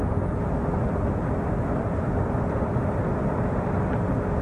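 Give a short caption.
Volcanic gas vent jetting a dense plume of steam and gas, giving a steady low rushing noise without breaks.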